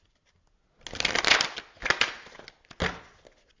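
A deck of oracle cards being shuffled by hand. A long burst of shuffling starts about a second in, followed by two shorter ones.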